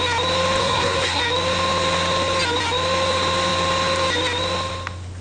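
DeWalt benchtop thickness planer running as it planes walnut boards to thickness: a steady motor whine that dips briefly in pitch every second or so, fading out near the end.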